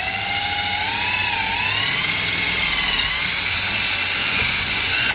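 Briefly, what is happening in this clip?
Cordless power drill running as its bit bores out a rivet hole in an orange plastic knife handle scale, enlarging it to take screw hardware. It runs steadily with a whine that rises and wavers as the bit cuts.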